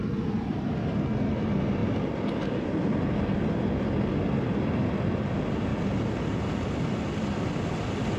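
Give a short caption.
Homemade Frosty T-style propane burner firing, a steady rushing roar of gas and air through its shortened steel tube, with no pulsing in the level.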